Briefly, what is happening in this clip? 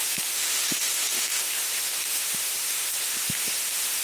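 Snow falling on dry reeds, brush and a wooden boardwalk in a wetland.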